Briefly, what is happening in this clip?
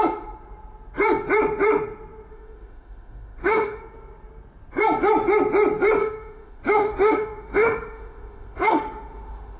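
A dog barking over and over in quick runs of one to about five barks.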